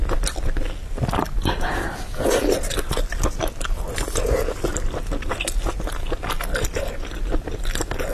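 A person chewing food close to a microphone, with irregular wet mouth clicks throughout.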